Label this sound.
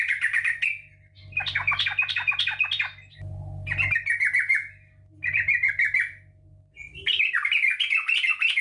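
bulbul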